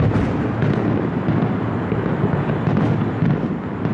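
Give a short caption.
Aerial firework shells bursting in a dense, rapid barrage of bangs and crackle.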